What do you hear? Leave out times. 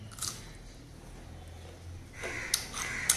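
Close-up chewing and biting of raw green mango slices, with sharp wet mouth clicks and crunches scattered throughout.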